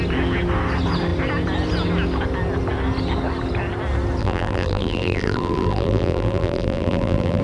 Teslaradio, World Listening Day, Málaga, Andalucia, España - Locus Sonus #WLD2013
Locus Sonus WLD2013 es un pieza de 42 minutos que se realizó en directo los pasados dias 17 y 18 de Julio de 2013 con motivo de la semana de la escucha, transmisiones enmarcadas dentro del World Listening Day.
Utilicé los recursos sonoros del nodo Locus Sonus Malaga Invisible, el cual coordino y recursos de otros nodos de este proyecto asi como de Radio Aporee, mezclándolos en tiempo real con otras fuentes libres que se producian en esos instantes en la red.
+ info en: